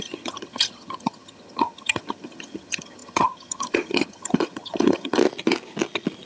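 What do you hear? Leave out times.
A person chewing crunchy pieces close to a clip-on microphone, with sharp, irregular crunches coming thick and fast.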